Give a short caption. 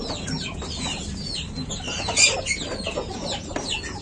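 Japanese bantam (Chabo) chickens clucking: many short, high calls scattered throughout, with a few louder ones.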